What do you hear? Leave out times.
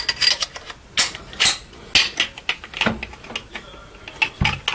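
Scattered clicks and knocks as the attachments of a Parkside PMFW 310 C2 oscillating multitool are handled and swapped.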